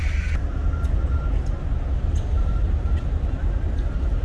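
Steady low rumble of ferry deck ambience, with the ship's machinery running at the dock and wind on the open top deck. A hiss stops suddenly about half a second in, and a faint high tone comes and goes.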